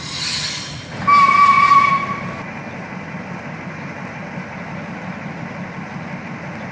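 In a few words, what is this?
rail crane car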